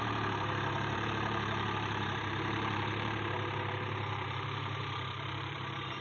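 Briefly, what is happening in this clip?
Massey Ferguson 8055 Magnatrak tractor's diesel engine running steadily as it pulls a plough through the soil.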